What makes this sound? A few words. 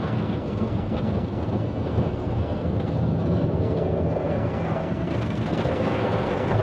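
car wash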